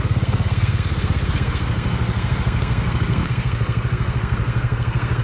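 Bajaj Dominar 400's single-cylinder engine running at low revs, with a rapid, even pulse, as the motorcycle creeps slowly forward.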